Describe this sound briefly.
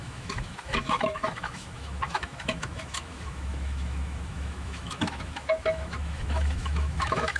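Metal hand tools on bolts: a wrench and socket clicking and clinking against metal in scattered clusters, some strikes with a short ring.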